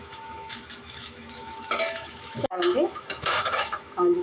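Steel spoon clinking and clattering against metal cookware on the stove. There are a few ringing clatters in the second half, the loudest about three and a half seconds in, over a faint steady hum.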